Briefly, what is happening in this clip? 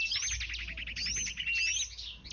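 Bird-lure (pikat) recording of many small songbirds chirping together in a dense, unbroken high twittering.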